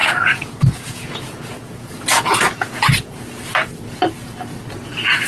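Printed cardstock card pieces being handled and laid down on a craft mat: a few short, soft paper rustles and light ticks with quiet gaps between, and one soft thump about half a second in.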